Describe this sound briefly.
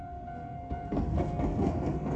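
Japanese level-crossing warning bell ringing in a steady repeating pattern while an Iyo Railway electric train rolls across.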